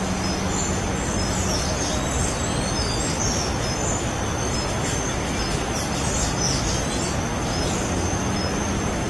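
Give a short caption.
Outdoor garden ambience: a steady high-pitched insect drone runs under an even background hiss, with a faint regular tick and scattered short bird chirps.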